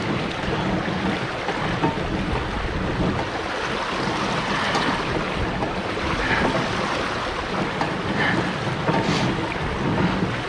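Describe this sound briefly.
Water rushing and splashing steadily through the race beneath a mill's water wheel, with a few faint knocks now and then.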